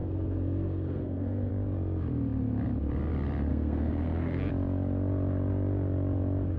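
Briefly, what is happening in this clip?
Yamaha Grizzly 400 ATV's engine running on a dirt trail.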